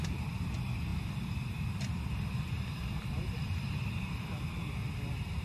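Jet engines of two Panavia Tornados, their Turbo-Union RB199 turbofans, running steadily with a deep rumble under a high turbine whine as the pair rolls along the runway.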